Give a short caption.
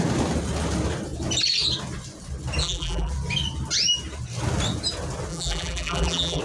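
A flock of canaries fluttering and flapping their wings as they move about.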